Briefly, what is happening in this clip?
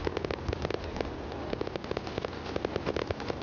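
Fireworks display: a dense, rapid crackling of many small pops and bursts.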